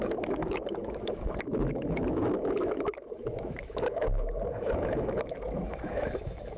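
Seawater churning and bubbling around a camera held underwater after a fall from a paddleboard: a loud, muffled rushing with many small clicks and pops from the bubbles.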